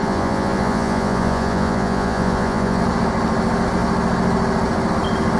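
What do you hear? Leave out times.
Lawn tractor engine running steadily, driving its alternator to power an inverter as an emergency generator.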